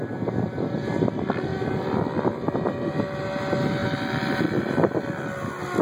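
SAB Goblin 770 electric RC helicopter flying overhead, its rotor blades chopping and whooshing with a whine that keeps sliding up and down in pitch as it manoeuvres.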